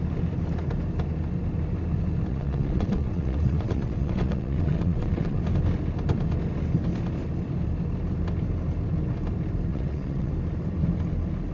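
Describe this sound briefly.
Truck engine running steadily at low speed, a low hum heard from inside the cab, with the tyres rolling over packed snow and small scattered clicks.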